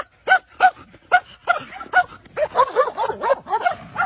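A collie-type dog barking repeatedly in short, sharp barks, about three a second at first, then quicker and overlapping in the second half.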